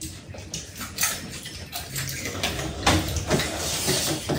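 Pani puri and green chillies being eaten: irregular crunches, chewing and small clicks, spaced unevenly through the stretch.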